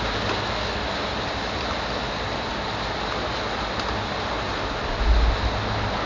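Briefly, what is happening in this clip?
Steady rain falling, with a few low rumbles of thunder.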